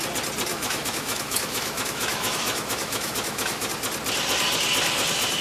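Stationary horizontal steam engine running steadily with a fast, even mechanical clatter. About four seconds in, a higher hiss joins it.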